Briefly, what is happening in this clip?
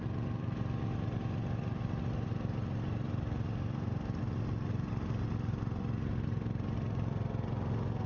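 Allis-Chalmers lawn tractor's engine idling steadily, hitched to the pulling sled before its run.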